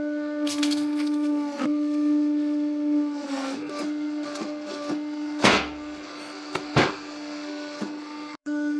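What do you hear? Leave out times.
A 150-ton hydraulic press's pump running with a steady pitched hum, broken several times by loud sharp cracks and pops as objects give way under the ram.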